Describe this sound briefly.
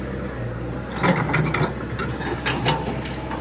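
Hitachi Zaxis 110 excavator's diesel engine running steadily under load, with metallic clanking and rattling from its steel tracks and bucket as it works soil. The clatter comes in bursts.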